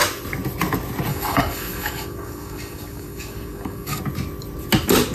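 Hard plastic of a Fisher-Price Laugh & Learn Letters Mailbox toy being handled: light clicks and rattles as a letter card is taken out, then a sharp plastic clack about five seconds in as the hinged front door is swung shut.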